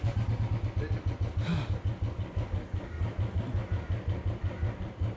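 Motorcycle engine idling, a steady low thump at about five beats a second.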